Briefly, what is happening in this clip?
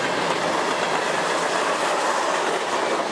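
Freight cars rolling past close by, their steel wheels running on the rails in a loud, steady noise that holds for the whole stretch.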